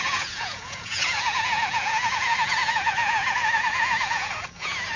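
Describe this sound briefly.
Electric motor and gear drive of an RC scale crawler truck whining as it is driven through mud.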